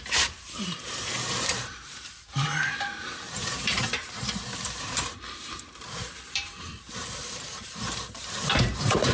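An automatic transmission being worked off its wooden support and down to the floor by hand: irregular scraping and rubbing with scattered knocks and clunks, the loudest run of knocks near the end.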